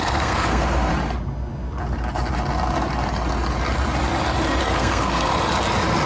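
Marx 333 die-cast 4-6-2 toy steam locomotive pulling passenger cars on three-rail tinplate track: electric motor whirring and wheels rattling on the metal rails. It briefly dips about a second in, then grows louder toward the end as the train passes close by.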